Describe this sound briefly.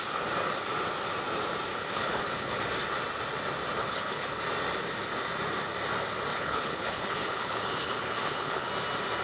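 BK 117 rescue helicopter running on the ground with its twin turboshaft engines and rotors turning.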